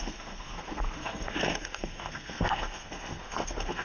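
A small dog scuffling and rolling on carpet: soft, irregular scuffs and pattering, with one sharp click a little past halfway.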